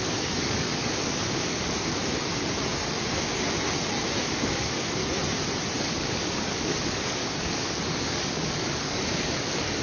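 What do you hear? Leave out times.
A huaico, a fast mudflow of muddy water and debris, rushing steadily as an even, low-pitched wash of noise that never lets up.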